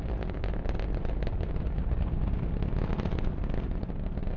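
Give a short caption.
SpaceX Falcon Heavy rocket at liftoff and climb-out, its 27 Merlin engines running as a loud, continuous low rumble shot through with rapid crackling.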